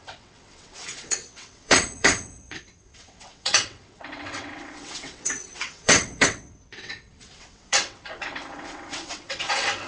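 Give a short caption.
Bent steel rod pieces and rings handled and set down on a steel workbench: irregular metal clanks and clinks, a few loud ones ringing briefly, with softer scraping and rattling of metal on metal between them.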